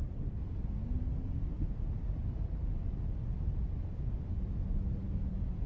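Whale calls over a steady, low underwater rumble: a faint short rising moan about a second in and a low held note near the end, with the rumble much louder than the calls.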